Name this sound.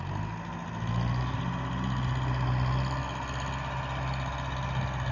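tractor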